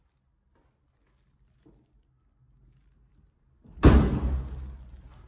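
A door bangs shut a little over three and a half seconds in: a single loud thud that rings on in the tiled corridor for about a second. A few faint clicks come before it.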